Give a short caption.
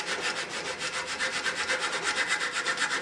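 Restored antique hand saw cutting across a wooden batten in rapid, even back-and-forth strokes, its teeth rasping steadily through the wood.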